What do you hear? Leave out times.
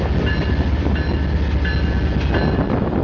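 Norfolk Southern diesel freight locomotive passing close.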